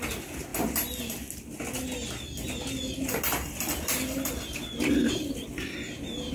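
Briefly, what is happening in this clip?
Homing pigeons cooing over and over.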